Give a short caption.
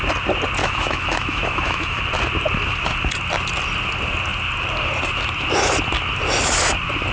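Several people chewing and biting into leafy lettuce wraps of stir-fried pork and kimchi, with irregular wet crunches and the clicks of chopsticks on a metal cauldron lid, over a steady high drone.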